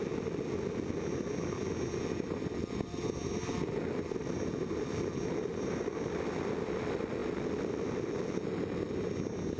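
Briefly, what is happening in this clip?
Small quadcopter drone's motors and propellers heard from its onboard camera: a loud, steady whirring rush.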